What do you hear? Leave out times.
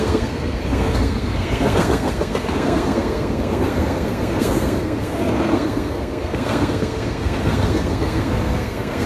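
Double-stack container freight train rolling past close by, its wheels clacking over the rail joints under a steady rumble.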